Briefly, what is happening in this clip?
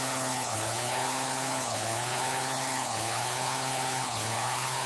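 Large two-stroke chainsaw ripping a pelawi timber beam lengthwise into boards, running near full throttle under load.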